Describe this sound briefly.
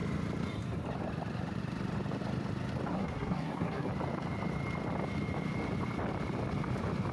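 A Hero Splendor motorcycle's single-cylinder engine running steadily while the bike cruises along the road. A faint, steady high whine sits above it.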